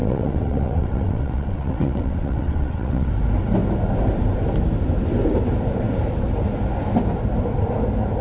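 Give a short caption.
Konstal 105Na tram running along the track, heard from the driver's cab: a steady rumble of wheels on rails and traction motors.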